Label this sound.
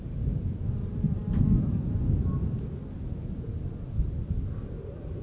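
storm ambience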